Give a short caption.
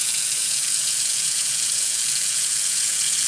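Cold water running steadily from a kitchen faucet into a stainless steel sink.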